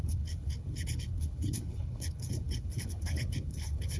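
Black Sharpie marker writing on paper: a quick run of short, faint pen strokes as letters are written.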